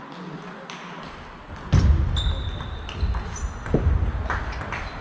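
Table tennis rally: the celluloid-type ball clicks off rubber-faced paddles and the table. There are heavy low thuds about two and four seconds in.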